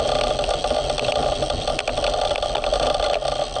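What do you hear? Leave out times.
Electric off-road board riding over a dirt track: the drive motor runs steadily under a constant rattle and clatter from the frame and drive as it goes over bumps.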